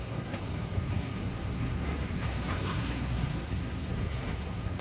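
Outdoor street ambience: a steady low rumble of road traffic and wind buffeting the microphone, with a sharp click right at the end.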